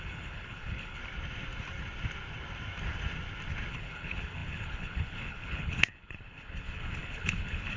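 Wind buffeting the microphone during a fast electric mountain bike ride, over the steady hum of the bike rolling along the road. A sharp click comes about six seconds in, and the sound briefly drops away before it picks up again.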